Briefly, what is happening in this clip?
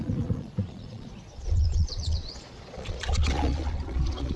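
Canoe paddling on calm water.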